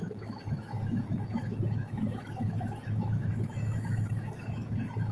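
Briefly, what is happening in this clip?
Cab noise of a 2001 Duramax 6.6 L V8 turbodiesel pickup cruising on a highway: a steady low engine and road rumble.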